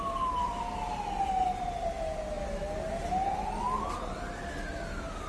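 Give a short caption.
Fire engine siren wailing in slow sweeps.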